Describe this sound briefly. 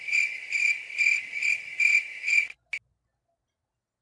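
Cricket chirping.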